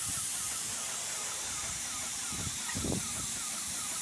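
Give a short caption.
Airless paint sprayer hissing steadily as paint is sprayed through a pole-mounted gun onto siding, with a fast, even ticking underneath and a few brief low bumps.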